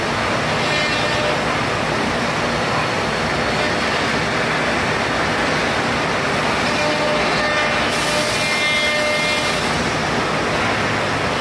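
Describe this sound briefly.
Weeke Optimat BP-140 CNC router running.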